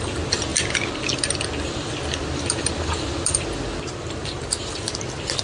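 Close-up chewing and small mouth clicks of someone eating pizza, with a sip of cola from a glass about three and a half seconds in. About five and a half seconds in, two sharp crackles as a plastic sauce sachet is torn open.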